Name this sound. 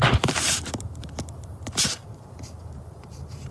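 footsteps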